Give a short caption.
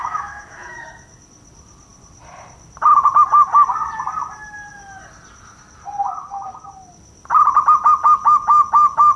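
Zebra dove (perkutut) singing.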